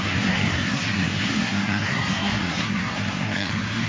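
Motocross bikes racing on the track, their engines blending into a steady drone.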